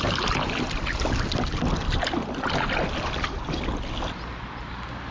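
Paddle strokes splashing in the water beside an inflatable packraft, as irregular splashes that thin out and grow quieter over the last couple of seconds.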